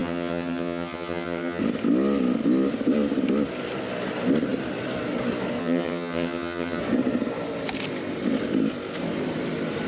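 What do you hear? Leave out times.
Beta 300 RR two-stroke enduro motorcycle engine being ridden hard, its revs rising and falling in repeated short pulls.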